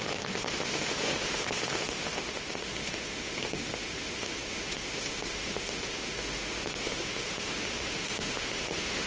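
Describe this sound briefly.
Steady rain.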